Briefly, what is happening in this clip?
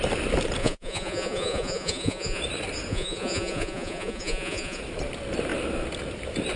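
Footsteps and rustling gear of a group walking on a forest path.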